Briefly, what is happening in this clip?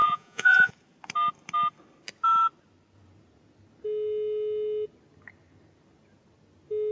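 A number keyed in on a touch-tone phone: seven quick dialing beeps.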